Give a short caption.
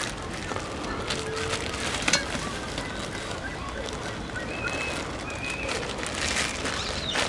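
Clear plastic bag crinkling and rustling in irregular crackles as bread dough is worked out of it into a metal lunchbox tin.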